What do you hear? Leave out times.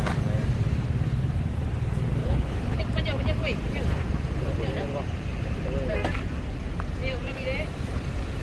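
Road traffic: a steady low engine rumble from passing cars and motorbikes, with people talking over it.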